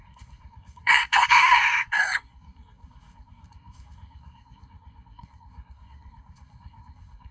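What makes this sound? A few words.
rooster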